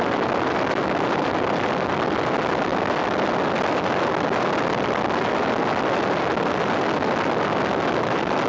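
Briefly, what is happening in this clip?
Steady rush of wind over a microphone held out of the cab window of a moving fire engine, with the truck's road and engine noise underneath.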